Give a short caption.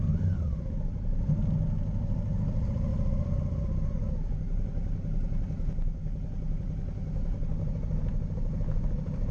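Motorcycle engine running under way on a dirt and gravel track, its pitch rising and falling several times as the throttle and gears change, over a steady low rumble of wind and road noise.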